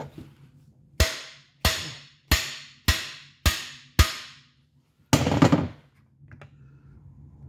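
Six hammer blows on a cam bearing driver bar, tapping a cam bearing into the cam tunnel of a Pontiac 400 cast iron block, each a sharp metallic strike that rings briefly, about two a second. After the blows come a short rattling burst and a faint click.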